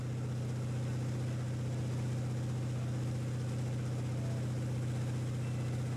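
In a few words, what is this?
boat engine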